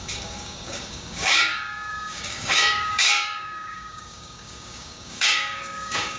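Heavy steel angle iron knocked and shifted on a steel stand: four loud metallic clanks and a lighter one, each ringing on briefly.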